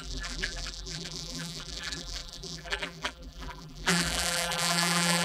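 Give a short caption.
Quick irregular clicks of a socket ratchet running down a 13 mm fastener on an exhaust bracket.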